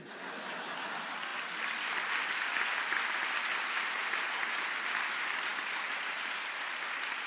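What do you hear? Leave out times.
Audience applauding.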